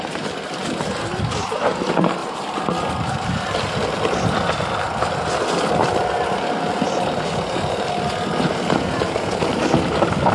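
Mountain bike ridden over rocky, leaf-covered singletrack: a steady rumble and rattle of tyres, chain and frame over dirt and stones, with sharp knocks as the wheels strike rocks about one and a half and two and a half seconds in.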